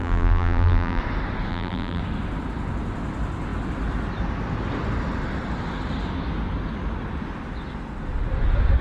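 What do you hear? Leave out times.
Jet engines of a four-engine Airbus A340 airliner at taxi power, heard across an airfield as a steady whine and rush.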